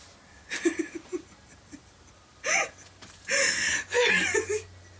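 A person's stifled laughter with gasps, in short breathy bursts about a second in and again from under three seconds on.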